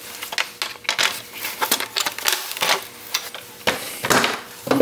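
Plastic housing of a Cisco desk phone being handled and worked apart with pliers at a workbench: a run of irregular sharp clicks and snaps of plastic and tools, loudest about four to five seconds in.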